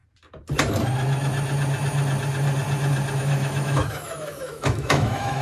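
Vevor X-axis power feed motor, run on 220 volts, starting about half a second in and driving the mill table steadily at full speed. Past the middle it winds down with a falling pitch, two sharp clicks follow, and it runs up again.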